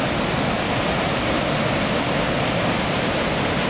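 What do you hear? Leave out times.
Brown floodwater rushing and churning through rapids below a dam, a steady unbroken rush of water.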